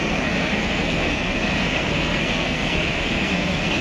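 PHA-20 diesel-electric locomotive running light as it moves off, its diesel engine and running gear giving a steady noise.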